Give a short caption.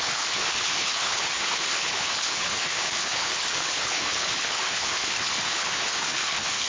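Steady rain falling, an even hiss with a few louder single drop hits.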